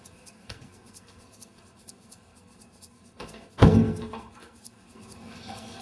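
An interior door slams shut about three and a half seconds in: one loud sudden thud with a short low ring.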